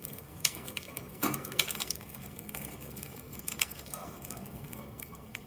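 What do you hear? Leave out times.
Budgies cracking millet seeds with their beaks.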